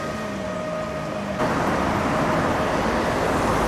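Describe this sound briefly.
Electric commuter train noise: a rushing rumble that swells and fades in a few passes, over a steady high hum.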